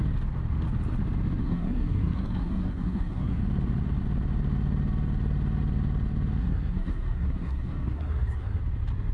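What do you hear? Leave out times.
Yamaha MT-07's parallel-twin engine through an SP Tadao PowerBox full exhaust, ridden at low speed through streets. Its pitch rises and drops with throttle and gear changes.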